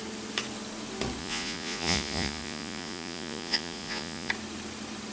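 A few faint, scattered small clicks and taps of tweezers working cotton wicking into a rebuildable atomizer's deck, over a steady low hum.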